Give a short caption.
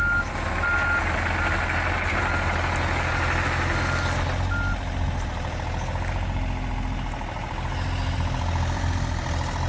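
John Deere 35G mini excavator's diesel engine running steadily as the hydraulic boom, arm and bucket are worked.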